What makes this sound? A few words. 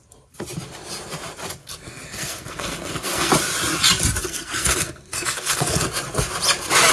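styrofoam packaging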